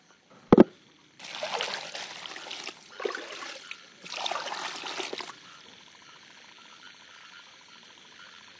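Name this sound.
water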